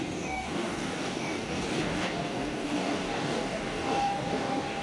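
Running sound of a Keikyu New 1000 series train with a Toyo IGBT-VVVF inverter, heard from inside the car: wheels on rail with the inverter and traction motors whining. The train is drawing into Koyasu station. A high whine falls slightly in pitch over the first two seconds, a click comes about two seconds in, and a steady tone comes in about four seconds in.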